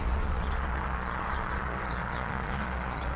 stolzembourg, church, bell, street
At the old church from 1761 of Stolzembourg. The church bell and passing traffic on the nearby road.
It's half past nine on a mellow summer morning.
Stolzembourg, Kirche, Glocke, Straße
Bei der alten Kirche aus dem Jahr 1761 in Stolzemburg. Die Kirchenglocke und Verkehrsgeräusche von der nahe gelegenen Straße. Es ist halb zehn an einem freundlichen Sommermorgen.
Stolzembourg, église, cloches, rue
A la vieille église de Stolzembourg, construite en 1761. La cloche de l’église et le trafic sur la route proche.
Il est 9h30, un doux matin d’été.
Project - Klangraum Our - topographic field recordings, sound objects and social ambiences